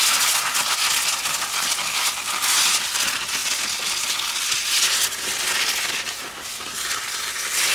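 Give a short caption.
Ultra-high-pressure water jet of an Aquajet Aquacutter 710V hydrodemolition robot blasting concrete: a loud, dense hiss full of rapid crackling as the jet breaks up the concrete.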